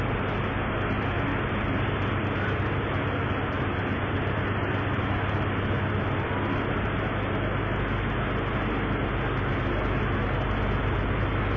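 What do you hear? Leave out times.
A boat's engine running steadily with a low hum, under a loud even rush of wind and sea noise on board the moving vessel.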